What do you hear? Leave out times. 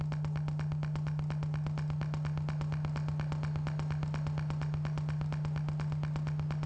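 Heavily distorted electric-guitar drone: a loud, steady, buzzing hum held on one low note, starting abruptly.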